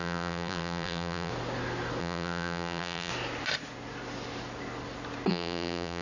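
Steady low hum like a fan or appliance, broken by a sharp click a little before the middle and a louder short knock a couple of seconds later, consistent with the camera bumping the plastic hamster cage.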